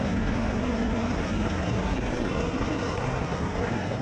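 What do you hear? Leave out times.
Dirt late model race car's V8 engine running hard at a near-steady pitch, heard from inside the cockpit with heavy wind and road noise.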